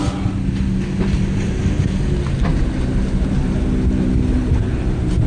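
Wind buffeting the microphone on a sailboat's bow: a steady low rumble, with a faint even hum underneath.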